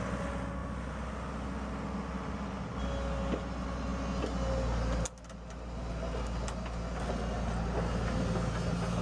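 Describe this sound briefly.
Komatsu PC100 hydraulic excavator's diesel engine running under load as the machine works its boom and bucket and moves on its tracks, with a steady whine over the engine note that strengthens and fades.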